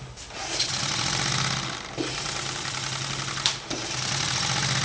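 Wooden inline-4 air engine running on compressed air through one pair of cylinders: a steady hiss of air with a rapid clatter of the pistons and valves, briefly dipping about two seconds in. The pair is being run to check that it drives the engine.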